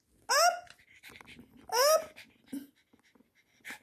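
Cavalier King Charles Spaniel puppy giving two short, high-pitched yips, each rising in pitch, about a second and a half apart, with faint breathing and scuffling between them. She is excited and jumping at a plush toy held out of her reach.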